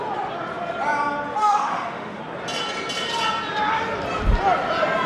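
Indistinct shouting voices in a large arena hall, with a dull thump about four seconds in.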